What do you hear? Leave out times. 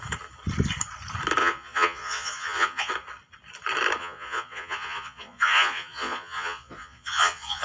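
Close-miked crunching of hard ice being bitten and chewed, in repeated bursts of crisp cracks with short pauses between them.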